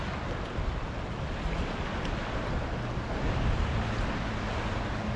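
Wind buffeting the microphone and small waves lapping at a kayak's hull, an even rushing wash. A low steady hum comes in about halfway through.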